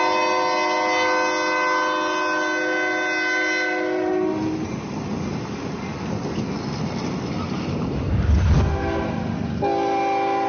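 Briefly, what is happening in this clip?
Diesel freight locomotive air horns.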